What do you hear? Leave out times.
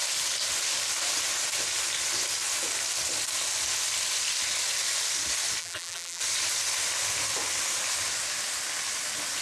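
Sliced shallots, tomato and red chillies sizzling in hot oil in a wok over high heat.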